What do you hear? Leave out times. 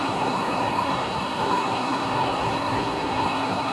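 Webasto diesel-fired water heater running at full burn, with a freshly cleaned burner: a steady rushing hiss from its blower and combustion, with thin, steady high whines over it.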